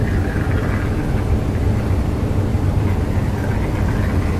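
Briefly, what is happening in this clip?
A steady low hum of room background noise, with no clear sound of the liquid starch being poured.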